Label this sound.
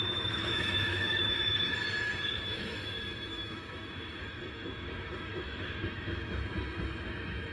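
freight train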